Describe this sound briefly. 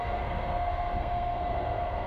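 Steady mechanical hum heard underwater, with a constant mid-pitched tone over a low rumble.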